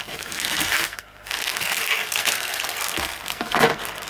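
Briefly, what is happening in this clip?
Thin clear plastic packaging bag crinkling and rustling as it is handled. A few light knocks come first.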